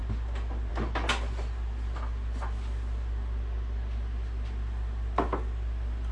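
A few short clicks and knocks of a jar and kitchen utensils being handled on a counter as minced garlic is measured out, the loudest about five seconds in, over a steady low hum.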